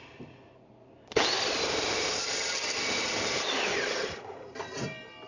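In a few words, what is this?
miter saw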